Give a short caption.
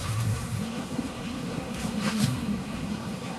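Wooden spatula and tongs scraping and tapping against a nonstick frying pan and a ceramic plate as pieces of glazed braised chicken are lifted from the pan onto the plate: a few light, irregular clicks and scrapes.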